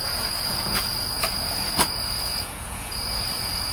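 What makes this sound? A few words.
cricket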